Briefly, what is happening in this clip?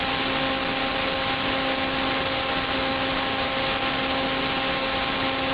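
Steady electrical hum over an even hiss, carried on the audio channel of an analog FPV video feed; the landed quadcopter's motors are not heard.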